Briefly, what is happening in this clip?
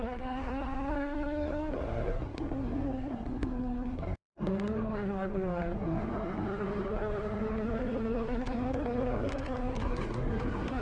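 Kawasaki ZX-10R's inline-four engine heard from the rider's seat, climbing in revs through a couple of upshifts.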